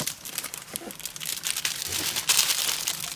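Plastic wrapping of a car-wash sponge crinkling as it is handled and opened, sparse crackles at first, growing denser and louder over the last second or two.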